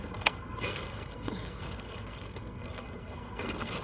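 A black plastic garbage bag crinkling and rustling as gloved hands rummage through the discarded oranges and vegetables inside it. There is a sharp click about half a second in.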